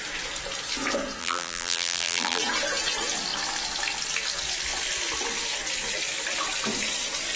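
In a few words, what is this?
water tap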